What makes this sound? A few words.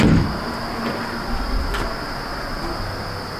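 door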